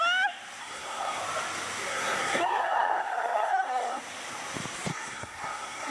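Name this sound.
woman squealing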